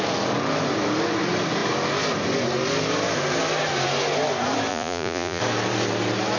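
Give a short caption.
IMCA Modified race cars' V8 engines running on a dirt oval, their pitch rising and falling as they throttle through the turns and pass.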